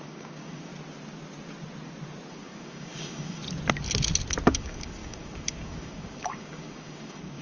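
Splashing and dripping as a smelt is hauled up out of an ice-fishing hole on a short jigging rod, with a cluster of sharp ticks and a low rumble about three and a half to four and a half seconds in. A few single clicks follow.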